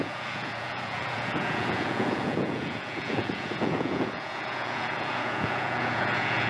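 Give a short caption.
Diesel-electric freight locomotives running as they haul a container train past.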